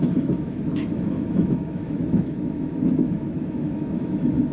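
Steady running rumble of a Thai sleeper train, heard inside the compartment. About a second in comes one short, high, ringing clink as two wine glasses touch in a toast.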